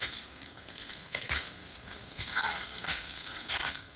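Small sticks and twigs being handled and pushed into snowy ground: faint rustling with about four sharp snaps and cracks of brushwood.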